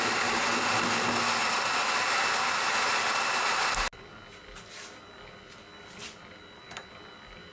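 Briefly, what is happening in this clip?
Powered cutter spindle running steadily while milling a tooth into a gear blank on the lathe, a loud dense machine noise with a steady hum and high tones.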